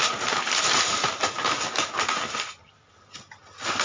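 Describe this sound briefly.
Scissors slitting the packing tape on a cardboard shipping box, with tape tearing and cardboard flaps scraping and rustling as the box is worked open.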